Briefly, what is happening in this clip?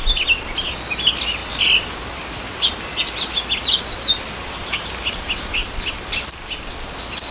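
Small songbirds chirping: many short, high call notes, busiest in the first two-thirds.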